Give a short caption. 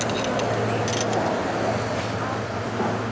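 Restaurant serving-counter ambience: people talking in the background over a steady low hum.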